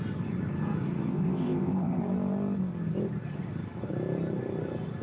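Road traffic at a busy intersection: motorcycle and car engines running and passing close by. One engine rises and then falls in pitch around the middle, as a vehicle accelerates past.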